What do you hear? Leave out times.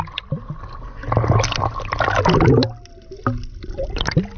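Water sloshing and gurgling, with frequent irregular splashes and knocks.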